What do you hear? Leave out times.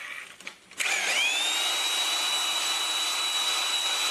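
Electric drill spinning a 250-grit stone cylinder hone in a cast-iron bore of a Willys F-head engine block, on the final pass that leaves the crosshatch for ring seating.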